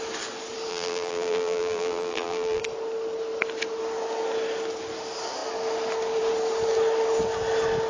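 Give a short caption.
Wind buffeting the microphone in gusts, with reeds and bushes rustling. A steady low hum runs underneath.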